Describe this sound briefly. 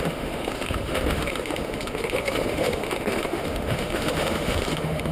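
Mountain bike ridden fast down a rocky forest trail, heard from a camera mounted on the bike or rider: tyres rumbling over rock and gravel, with the chain and frame rattling and knocking over the bumps.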